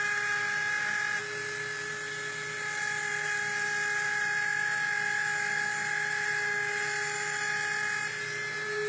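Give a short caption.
High-speed rotary engraving tool whining steadily.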